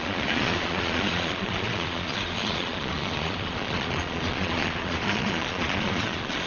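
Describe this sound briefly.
Long freight train of autorack and covered hopper cars rolling past.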